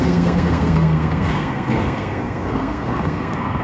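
Road traffic: cars driving through the intersection, with a low steady engine hum in the first half and tyre noise.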